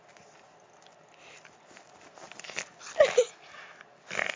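Small puppy making soft noises while squirming against a hoodie: rustling and light clicks, with a short whine about three seconds in.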